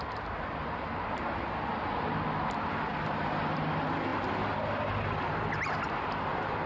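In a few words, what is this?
traffic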